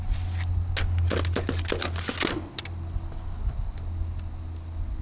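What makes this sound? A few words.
handling noise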